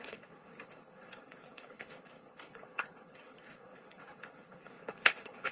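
Scattered clicks and knocks of a plastic golf cart front cowl being handled while LED headlights are pushed into it from behind, with one sharp loud click about four and a half seconds in and a few quicker clicks after it. A faint steady hum runs underneath.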